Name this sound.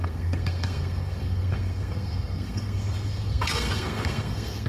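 basketball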